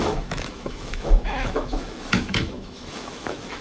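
Crinkling of a foil blind-bag wrapper and rustling of a paper insert as they are handled and unwrapped, in irregular short crackles and clicks, louder about half a second in and again around two and a half seconds in.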